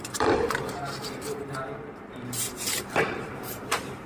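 Small steel lathe tool bits clicking and knocking in their slotted case as a hand handles them: a sharp clack about half a second in, then two lighter clicks near the end.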